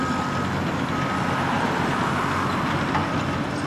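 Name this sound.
backup alarm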